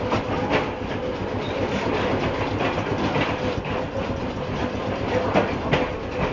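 New Orleans Public Service streetcar 832 running along the track, heard from inside the car: a steady rumble of wheels on rail with irregular clicks and knocks, and a faint steady hum underneath.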